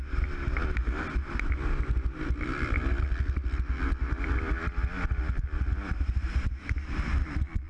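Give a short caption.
MX2 motocross bike engine being ridden hard on a dirt track, revving up and falling off again and again as the rider throttles through corners and straights. A constant deep rumble runs underneath.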